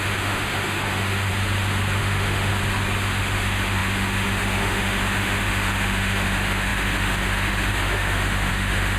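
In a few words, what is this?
boat engine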